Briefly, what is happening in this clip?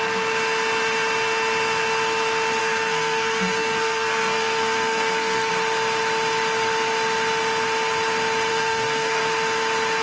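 Shop vacuum running steadily with a constant whine, its hose sucking engine coolant out of a snowmobile's loosened bottom front cooler hose.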